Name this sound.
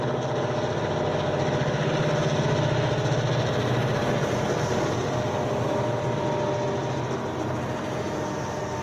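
diesel locomotive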